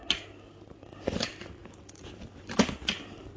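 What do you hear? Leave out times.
Kitchen work sounds: scattered clicks and knocks of hands, utensils and dough on a work surface while making dumplings, with a few louder knocks. A faint steady low hum runs underneath.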